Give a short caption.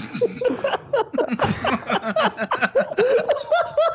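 Several people laughing together in quick, repeated bursts.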